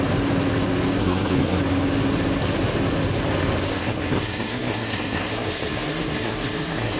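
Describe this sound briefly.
Automatic car wash running.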